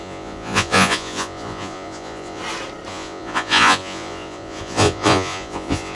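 Cardboard parcel being handled and turned over: a few short knocks and rubs of the box against hands and desk, the loudest and longest about four seconds in.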